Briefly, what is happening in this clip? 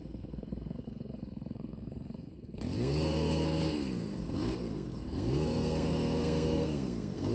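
Small gas engine of a pole saw being throttled up and down in about ten bursts, its pitch climbing as it revs to cut and falling back to idle between cuts.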